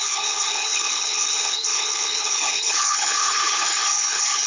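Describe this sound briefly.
Handheld electric grinder with an abrasive bit running at high speed against steel, grinding corrosion out of a suspension arm's bearing bore: a steady high whine with a gritty scraping hiss.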